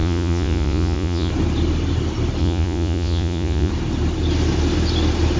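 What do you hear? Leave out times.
Small birds chirping now and then over a steady low rumble of background traffic and wind.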